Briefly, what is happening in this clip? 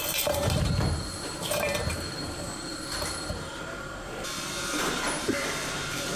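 Metal parts clinking and knocking against a rusty cast rear-differential housing as the pinion is set into its bearing bore.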